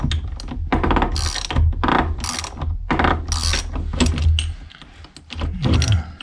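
Socket ratchet wrench clicking in quick repeated strokes, about two a second, as a nut is cranked along a threaded bar to draw the lathe spindle out. It eases off and stops near the end.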